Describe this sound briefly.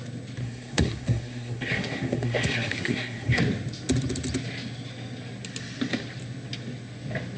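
Typing on a computer keyboard: irregular keystrokes in quick runs and short pauses, over a steady low hum.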